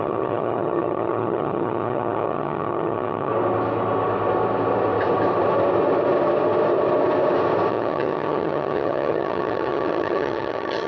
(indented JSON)
{
  "title": "Tufo, The Train Between Altavilla and Benevento, Italy - sounds from the traintrip",
  "date": "2012-07-03 16:06:00",
  "description": "The beautiful train line between Benevento and Avellino in the rural area of Irpina is threatened to be shut down in October 2012. Also the line between Avellino and Rocchetta is facing its end. The closing of the rail lines is a part of a larger shut down of local public transport in the whole region of Campania. These field recordings are from travels on the train between Benevento-Avellino and are composed as an homage to the Benevento-Avellino -and Avellino-Rocchetta line.\nRecorded with contact mic, shotgun and lavalier mics.",
  "latitude": "41.01",
  "longitude": "14.82",
  "altitude": "229",
  "timezone": "Europe/Rome"
}